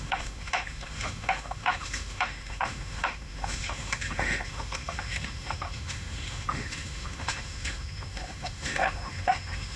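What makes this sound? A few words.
water buffalo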